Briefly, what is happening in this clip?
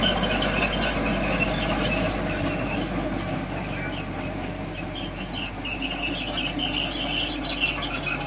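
Bulldozer's steel tracks squealing in many short, irregular squeaks as it moves, over the steady running of its diesel engine.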